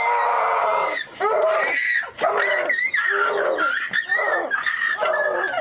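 A boy's voice screaming: one high scream held for about a second, then a run of short, yelping, bark-like cries.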